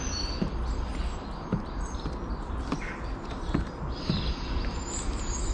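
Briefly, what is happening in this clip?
Wood pigeon pecking seed off a bird table's grooved boards.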